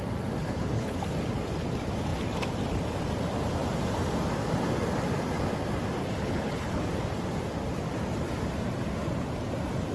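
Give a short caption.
Sea surf washing onto the beach: a steady, dense noise of breaking waves that swells gently now and then, with wind rumbling on the microphone.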